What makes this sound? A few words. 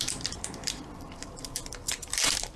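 pack wrapper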